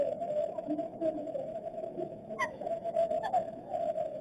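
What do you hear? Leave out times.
Dove cooing low, among the wavering calls of other birds.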